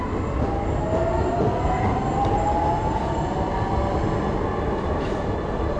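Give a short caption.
Subway train running past the platform as it pulls out.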